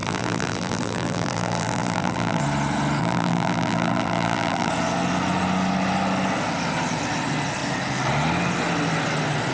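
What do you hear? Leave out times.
Steady highway traffic: cars and trucks passing by, their engine tones slowly falling in pitch as they go past.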